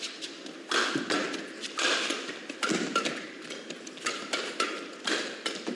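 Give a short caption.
Badminton rally.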